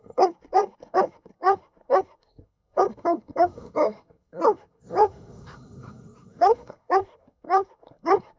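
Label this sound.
dog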